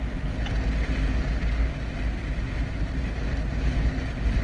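Wind rushing over the microphone of a paraglider in flight: a steady, low rumbling buffet of airflow.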